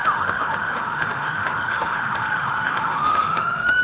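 Several emergency-vehicle sirens sounding together as a motorcade arrives. Their pitches sweep up and down and overlap, quick cycles at first and a slower rising wail near the end, with short sharp clicks scattered through.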